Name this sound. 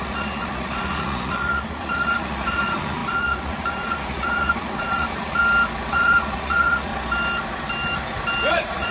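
backup alarm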